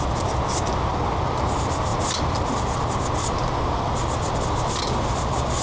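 Small hand brush scrubbing in and out of a bolt hole in a Willys L134 engine block deck, faint intermittent scratching as old sealant is cleaned out, with one sharp tick about two seconds in, over a low steady hum.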